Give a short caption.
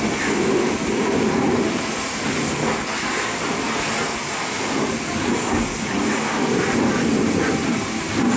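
High-pressure water jet from a car-wash pressure washer lance spraying against a car's bodywork and wheels, a steady loud hiss that swells and eases as the jet moves.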